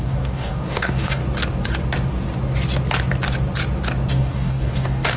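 Tarot cards being handled and thumbed through in the deck: a run of light, irregular card clicks and snaps, with a quick cluster of them near the end.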